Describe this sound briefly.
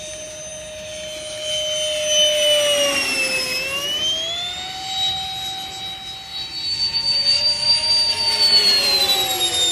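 Electric ducted fan of a Sapac BAE Hawk RC jet (MB1 motor, Wemotec rotor) whining in flight.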